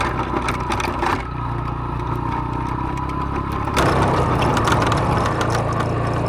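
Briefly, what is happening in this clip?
ATV engine running steadily while riding a rough dirt trail, with rattling and crunching from the machine and the gravel.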